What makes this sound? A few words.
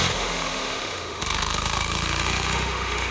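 tractor engine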